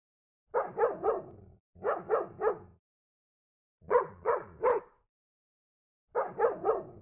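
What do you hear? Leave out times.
A dog barking in quick bursts of three, seven bursts in all, with silence between them.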